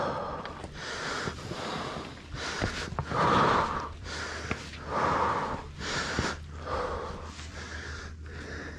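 Heavy breathing close to the microphone from a hiker climbing steep rock, about one loud breath a second, with a few sharp ticks in between.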